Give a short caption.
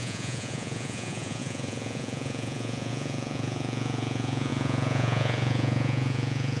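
Road traffic.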